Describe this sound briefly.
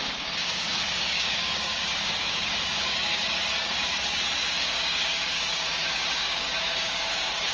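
Band sawmill running and sawing lengthwise through a wadang log, a steady mechanical noise of the blade and drive with the wood being cut.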